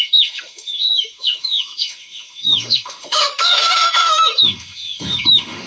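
A rooster crows once, for about a second, a little past the middle, over constant quick, high cheeping of small birds.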